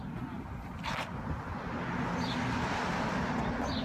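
Outdoor street noise that swells over the last two seconds, with a single knock about a second in.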